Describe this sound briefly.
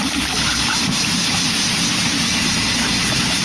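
A large hooked fish splashing and thrashing at the surface of the water as it is played toward the bank, with light irregular splashes.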